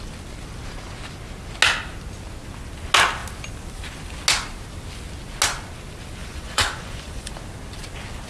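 An axe chopping into the trunk of a standing conifer to fell it: five sharp strikes, each a little over a second apart.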